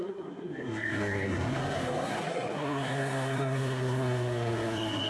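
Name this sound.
car engine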